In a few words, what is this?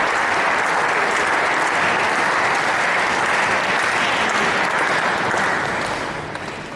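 applause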